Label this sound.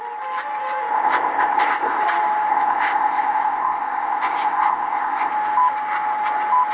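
radio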